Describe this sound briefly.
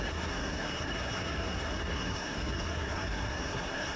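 Large metal drum fan running steadily.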